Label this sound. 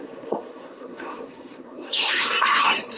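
pouring water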